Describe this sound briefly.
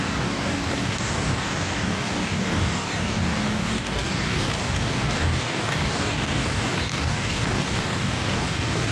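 Small wood fire burning under giant African snails roasting in their shells on a wire grill: a steady sizzling hiss with scattered sharp pops and crackles.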